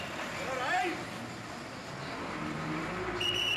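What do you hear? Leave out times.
City buses running and pulling past, with people shouting and cheering over the engine noise.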